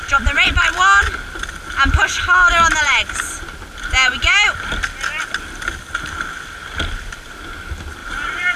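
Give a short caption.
A sculling boat under way: water rushing past the hull and wind on the boat-mounted microphone, with a few sharp knocks from the oars and rigging.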